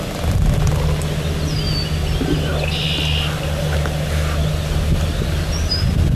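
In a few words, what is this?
wind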